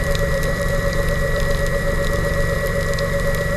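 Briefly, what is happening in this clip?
Suex diver propulsion vehicle's electric motor running steadily underwater: a pulsing mid-pitched whine and a higher steady tone over a dense low rumble.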